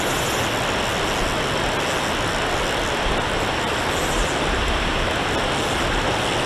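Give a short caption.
Steady rush of river water flowing over a cobble bed.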